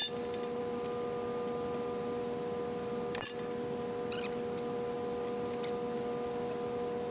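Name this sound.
click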